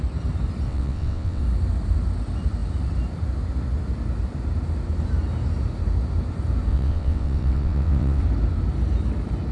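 Wind buffeting the camera's microphone: a steady, fluttering low rumble with a faint hiss above it.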